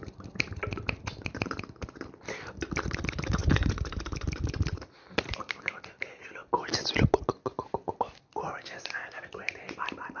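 Close-to-the-microphone ASMR whispering, mixed with rapid clicks and taps as a hand moves quickly right in front of the microphone, with a low rumble about two and a half to four and a half seconds in.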